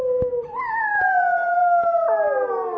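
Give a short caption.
Puppy howling: a series of long, high howls, each sliding down in pitch, with short breaks between them.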